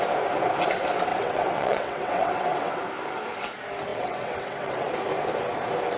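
Hand-held immersion blender running steadily in a stainless steel saucepan, its blade churning egg whites into thick chocolate ganache, with a faint high whine and a few light ticks.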